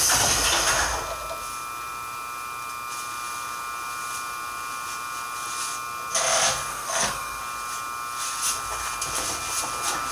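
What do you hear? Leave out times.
JR 205 series commuter train.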